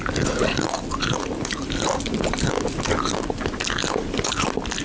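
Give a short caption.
Close-miked eating of raw marinated crab (gejang): a dense stream of small crunches and cracks as the soft, easily broken shells are bitten and chewed.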